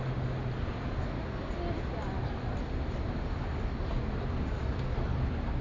臺中火車站, 台中市北區 - walking in the Station
From the station platform, Through the hall, To the direction of the station exit, From the new station to the old station
22 March 2017, 08:10